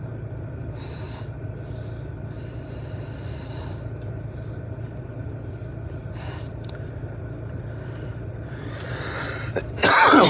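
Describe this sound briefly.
A man coughing over a steady low background hum.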